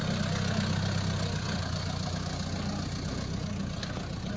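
Engine of a loaded light dump truck running steadily at low revs as the truck rolls slowly past.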